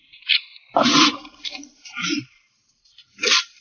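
A person chewing a mouthful of food close to the microphone: about five short, separate chewing and mouth sounds, some crunchy, with quiet gaps between them.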